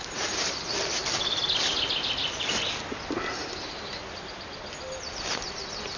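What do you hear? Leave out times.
Songbirds singing.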